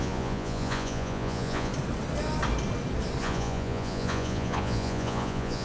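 Heavy industrial machinery running: a steady loud rumble with a sharp mechanical stroke repeating evenly, about three every two seconds.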